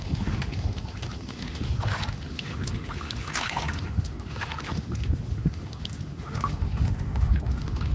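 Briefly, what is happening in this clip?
Shallow water lapping and trickling at the shore's edge, over a steady low rumble.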